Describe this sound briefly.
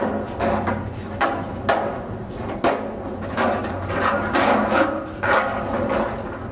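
Skateboard on rough asphalt: wheels rolling, with repeated sharp clacks of the wooden deck as tricks are popped and the board lands and hits the ground.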